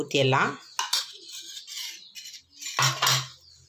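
A sharp clink of stainless steel on steel about a second in, then faint soft sounds of thick curd being poured and scraped from a steel bowl onto rice.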